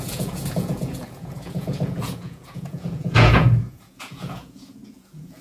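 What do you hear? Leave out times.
Wooden gerbil exercise wheel spinning under a running gerbil, a fast, uneven rattle over a low rumble.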